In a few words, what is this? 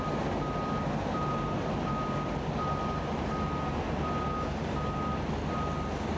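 reversing alarm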